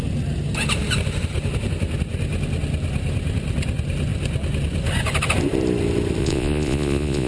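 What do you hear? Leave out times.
Sport-bike engines idling with a steady low rumble.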